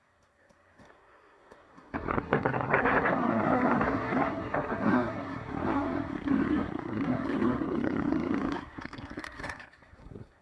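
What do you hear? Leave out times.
Dirt bike engines revving and running on a trail ride.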